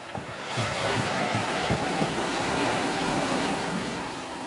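Sea surf breaking and washing up over the shallows of a sandy beach: a broad hiss that swells about a second in and eases off near the end, with wind buffeting the microphone.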